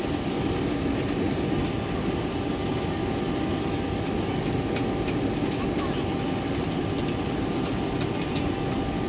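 Steady cabin noise of a jet airliner in flight during its descent to land: an even low roar of engines and airflow, with a faint steady hum on top.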